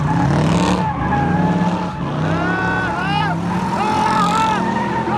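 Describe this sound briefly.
Chevrolet Monte Carlo SS doing donuts: the tyres squeal in long wavering pitches over the revving engine as it smokes the rear tyres.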